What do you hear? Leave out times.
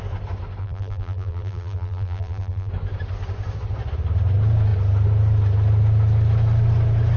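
Side-by-side UTV engine running as it drives slowly along a dirt trail.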